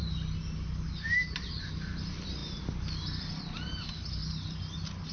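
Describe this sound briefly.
Birds chirping and calling in repeated short arched notes over a steady low background rumble.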